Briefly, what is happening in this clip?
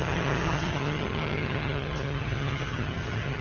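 Street traffic.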